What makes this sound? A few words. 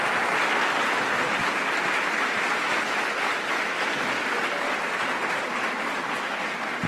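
applause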